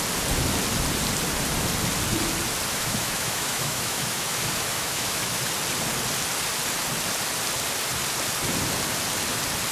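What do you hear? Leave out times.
Steady rain with thunder.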